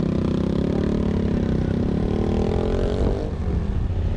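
Motorcycle engine running while riding, its note shifting in pitch as the bike changes speed, with a steady rushing hiss over it.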